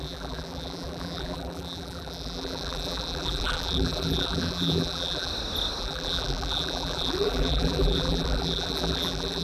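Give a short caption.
Night chorus of crickets: a steady, high pulsing trill.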